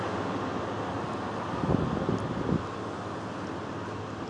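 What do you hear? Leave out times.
Steady running noise of a nearby vehicle engine with a low hum, slowly growing fainter.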